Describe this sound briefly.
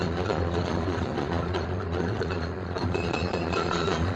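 SSI SB81 hydraulic breaker's chisel hammering into boulders.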